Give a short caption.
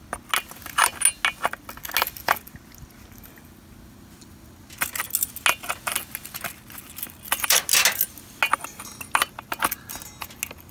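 Metal clicking and jangling of a pocket multi-tool wrench being worked on a Stihl chainsaw's bar nuts to tighten them, its loose folding parts rattling. The clicks come in two flurries.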